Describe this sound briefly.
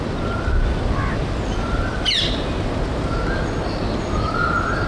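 Several birds chirping and calling in short repeated notes over a steady outdoor hiss, with one brief, quick high sweeping note.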